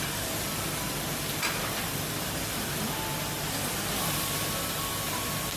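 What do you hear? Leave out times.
Steady sizzling of Kobe beef and vegetables on a steel teppanyaki griddle over the hum of the grill's extractor.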